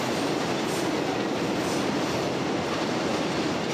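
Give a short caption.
Freight train of autorack cars rolling past at close range: a steady rumble of steel wheels on rail.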